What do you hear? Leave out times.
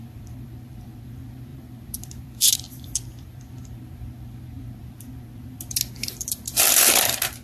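Polished tumbled stones clicking and clattering together as they are handled, in scattered bursts.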